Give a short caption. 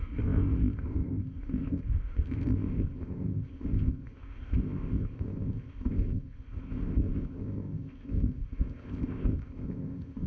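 Water rushing along the hull of a single rowing scull, with wind buffeting the camera microphone.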